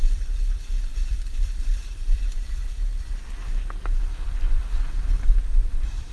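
Dog sled moving over packed snow: a steady low rumble of wind on the microphone mixed with the runners on the snow, and two faint ticks about three and a half seconds in.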